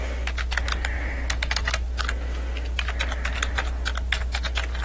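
Computer keyboard being typed on: quick, faint key clicks in short irregular runs, over a steady low hum.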